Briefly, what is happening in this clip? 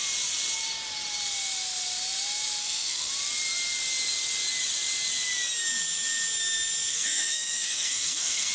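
A few light taps of wood being handled.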